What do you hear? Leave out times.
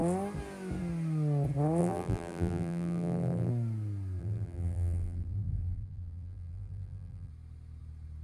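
Honda Civic's D15B7 four-cylinder revved in the driveway through an aftermarket D-series header, a test pipe with no catalytic converter, and a Yonaka catback exhaust.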